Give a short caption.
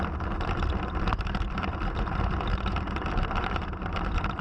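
Motorcycle engine running steadily at cruising speed on the open road, with wind and road noise.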